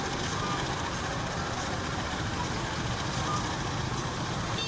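KAI diesel-electric locomotive running light, its diesel engine running steadily as it rolls slowly along the track. Small clicks sound throughout, and a brief sharp squeak comes near the end.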